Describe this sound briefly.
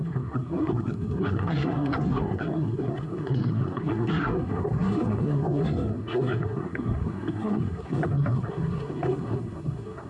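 Wind buffeting the microphone and water rushing along the hulls of a Hobie 18 catamaran under sail.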